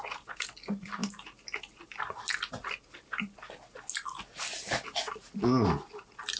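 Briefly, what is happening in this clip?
Close-miked chewing of a mouthful of chicken, chili pepper and noodles, with wet mouth clicks and smacks throughout.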